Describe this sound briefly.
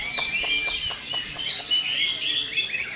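White-rumped shamas singing, dense and overlapping: repeated clear high whistles mixed with rapid chattering and chirping phrases.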